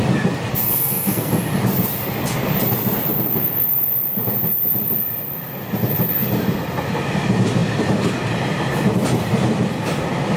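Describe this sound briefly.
A long container freight train rolling past close by, its wagons' wheels rumbling and clattering steadily over the track joints.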